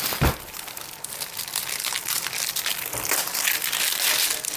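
Clear plastic wrapping crinkling and rustling as it is pulled off a packaged suit-length of fabric, with a soft thump about half a second in.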